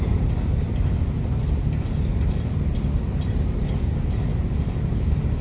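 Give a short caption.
Ship's diesel engine running steadily, a loud, constant low rumble with no change in pace.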